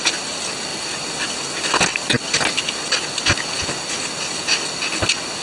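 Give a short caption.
Scattered clicks and knocks of small parts being handled: brushless drone motors and a carbon-fibre frame knocked together while being test-fitted.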